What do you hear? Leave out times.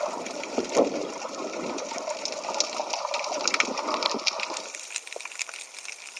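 Water gurgling and sloshing around an underwater camera, with many small crackles and clicks.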